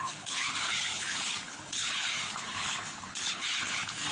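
A spoon scraping and stirring thick wheat halwa batter in a pan, in repeated rasping strokes about once a second.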